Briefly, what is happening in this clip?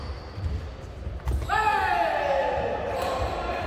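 Badminton doubles rally on a sports-hall court: rackets striking the shuttlecock in repeated sharp cracks, with short high squeaks of shoes on the floor, all echoing in the hall.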